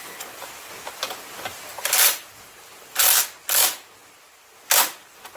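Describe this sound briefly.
Cordless power driver with a socket spinning a nut in short trigger bursts, about six in all.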